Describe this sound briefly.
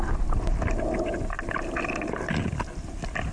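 Muffled underwater sound picked up by a camera beneath the surface.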